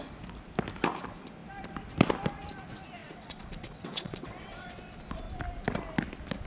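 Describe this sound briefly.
Tennis ball being hit back and forth with racquets on an outdoor hard court.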